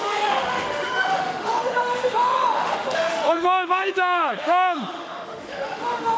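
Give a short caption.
Many overlapping voices of spectators chattering and calling out around a boxing ring in a large hall.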